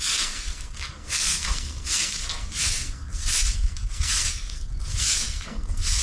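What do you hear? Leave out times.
Broom sweeping fallen leaves and debris across paving stones.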